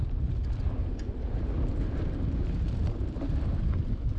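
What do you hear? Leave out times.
Mountain bike riding down a dirt singletrack: steady wind buffeting the microphone, with tyres rolling over dirt and the bike rattling and clicking over roots and rocks.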